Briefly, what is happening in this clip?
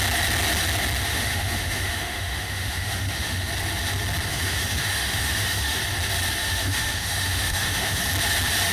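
Dual-sport motorcycle engine running at a steady cruise on a gravel track, heard loud and unbroken from a helmet camera with a dense rush of wind noise over it.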